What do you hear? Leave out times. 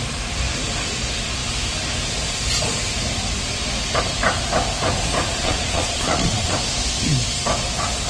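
Steady hissing construction-site noise.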